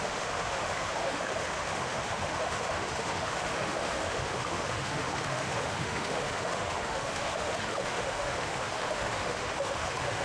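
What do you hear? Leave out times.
Steady rushing of a shallow stream flowing over stones.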